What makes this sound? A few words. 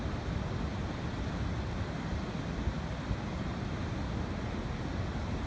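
waterfall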